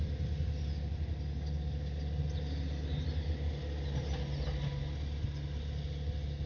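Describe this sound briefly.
An engine running steadily with a low drone, with birds chirping over it.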